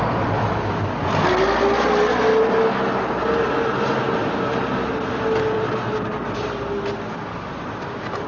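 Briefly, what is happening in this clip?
Road-construction machine's diesel engine running steadily.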